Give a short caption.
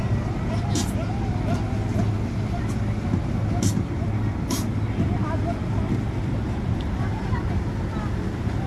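Motor yacht under way: a steady low engine drone with water rushing along the hull and wind noise.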